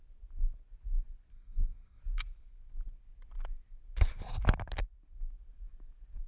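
Footsteps and handling noise on a body-worn camera while walking on grass: repeated low thumps, a single sharp click about two and a half seconds in, and a louder rustle between about four and five seconds.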